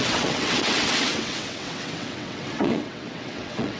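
Thin plastic sheeting rustling and crinkling loudly as a large plastic-wrapped Lovesac bean bag is pulled down and tumbles off a stack, easing off after the first second or so, with one sharp short sound nearly three seconds in.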